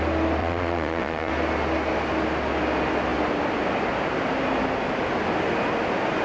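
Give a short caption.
Scania diesel coach idling at the platform.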